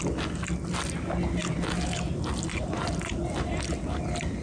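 Close-up chewing and mouth smacking while fingers mix rice on a metal plate: an irregular run of small clicks and squelches.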